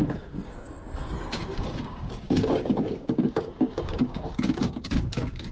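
A landing net being pulled out of a pickup truck's bed, with a quick run of knocks and scrapes from about halfway through, among hurried footsteps on concrete.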